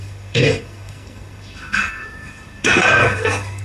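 Kitchenware being handled on a counter as a measuring jug of brine is set down by a glass pickling jar: one sharp knock about half a second in, a light tap near the middle, and a longer ringing clink near the end, over a steady low hum.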